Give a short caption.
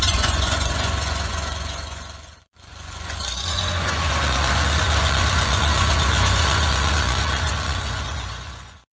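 Old Case tractor engine running as the power unit of a circular sawmill, heard as four joined stretches with brief dropouts between them.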